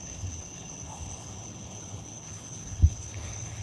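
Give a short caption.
Crickets chirping steadily at night, a high continuous trill with a pulsing chirp beneath it. Scattered low thumps come through from the handheld camera being moved about.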